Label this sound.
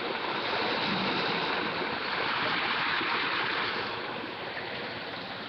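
rushing noise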